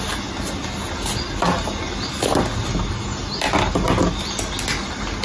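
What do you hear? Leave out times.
Printed paper notes being handled and turned, a string of irregular short rustles and taps, over a faint steady rainforest ambience.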